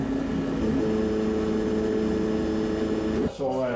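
Laser cutter running as it cuts MDF: a steady machine hum that cuts off abruptly about three and a half seconds in.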